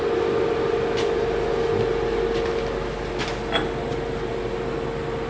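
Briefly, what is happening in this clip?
Steady machine hum under a few light metal clicks as a thread ring gauge is turned onto a freshly cut taper pipe thread.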